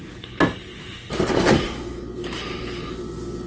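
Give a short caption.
Refrigerator door being opened and things inside it handled.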